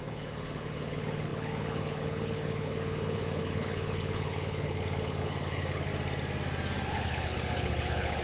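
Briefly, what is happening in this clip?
Engine of a Toro compact utility loader running steadily.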